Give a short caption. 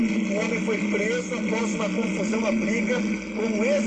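An AM talk broadcast received on a crystal radio: a voice speaking amid hiss and a steady low hum.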